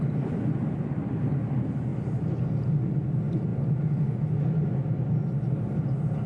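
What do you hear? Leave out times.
Interior running noise of a JR East E217 series electric commuter train under way: a steady low rumble of wheels on rail.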